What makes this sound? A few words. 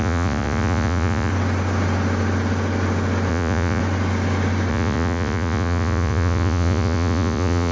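diesel generator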